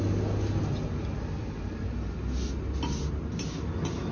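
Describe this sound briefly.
Restaurant room noise: a steady low hum.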